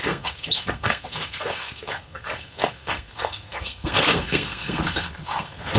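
A dog panting quickly, about five breaths a second, with one louder breath or sound about three and a half seconds in.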